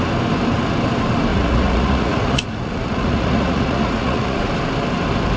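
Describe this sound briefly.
Cockpit noise of a Boeing 737-300 taxiing: the steady hum of its CFM56 engines at idle mixed with air-conditioning fan noise.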